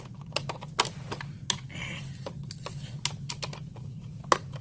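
Irregular sharp clicks and small scrapes of a screwdriver working at the screws in the plastic base plate of a Bissell PowerForce Compact vacuum, several clicks a second. The screwdriver bit is too small for the screws and keeps skipping instead of locking on.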